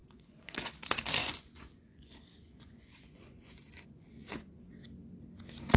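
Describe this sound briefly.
Clear plastic sticker packets crinkling and rustling in bursts as they are opened and handled, with some tearing and peeling.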